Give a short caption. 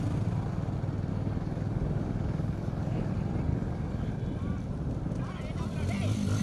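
Motorcycle engines running.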